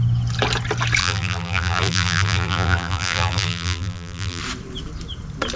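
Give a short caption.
Hands washing cowpea leaves (kunde) in a plastic bowl of water.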